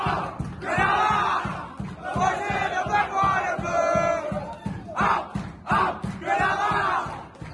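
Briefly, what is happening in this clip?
A rugby league team shouting and chanting together in a dressing-room celebration after a win.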